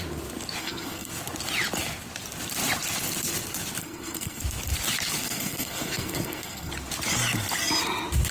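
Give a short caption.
Dry brush rustling and twigs cracking as a gloved hand grabs and pulls through them, with scattered sharp snaps.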